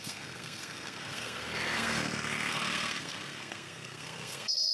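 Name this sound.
RC truck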